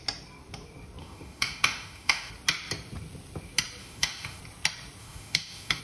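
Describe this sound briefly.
Ground meat frying and browning in a pan.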